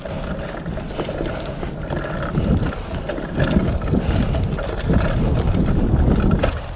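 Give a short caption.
Mountain bike being ridden along a leaf-strewn dirt singletrack: tyres rolling over dirt and dry leaves and the bike rattling over bumps with frequent small knocks, over a steady rush of wind on the microphone.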